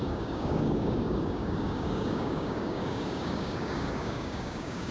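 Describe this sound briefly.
Ocean surf breaking and washing up the beach, swelling and easing, with wind buffeting the microphone.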